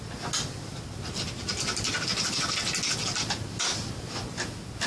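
Painting supplies being handled: a run of quick, scratchy rubbing strokes for about two seconds, then one sharp click and a few lighter clicks near the end.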